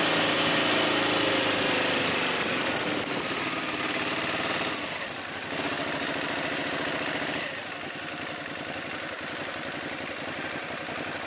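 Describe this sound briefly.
Ducati Hypermotard 939's L-twin engine through an Akrapovic exhaust.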